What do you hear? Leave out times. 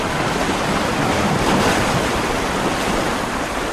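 Ocean surf breaking on a shore: a steady rush of waves that swells and eases slowly.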